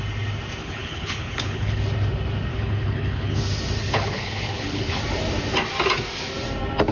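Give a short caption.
SsangYong Stavic engine running at a steady idle, heard close at its accessory belt drive and tensioner.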